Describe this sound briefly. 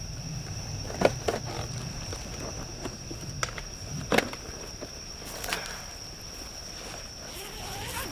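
Crickets chirring steadily in a night woodland.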